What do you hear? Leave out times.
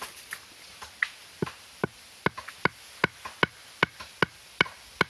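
Wood being struck.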